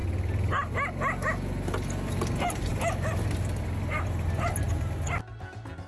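Small dog yapping: a quick run of four high-pitched barks about half a second in, then a few more spaced out, over a steady low hum. The sound drops away abruptly near the end.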